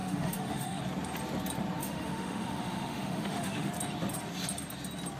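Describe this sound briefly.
Cabin noise of a 4x4 driving slowly over a muddy, rutted track: the drivetrain runs steadily under a thin, slightly wavering whine, with a few sharp knocks and rattles as the vehicle crosses bumps.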